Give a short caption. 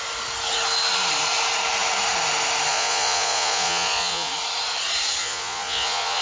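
One-step hot air brush (hair dryer brush) running steadily.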